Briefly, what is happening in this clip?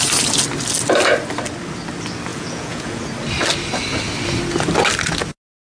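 Garden hose spraying water onto a flat board on the ground.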